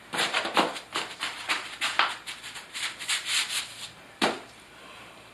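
Laticrete Hydro Ban sheet membrane rustling and scraping as a gloved hand rubs it down onto the shower floor, in a run of quick strokes. There are sharp knocks at the start and about four seconds in.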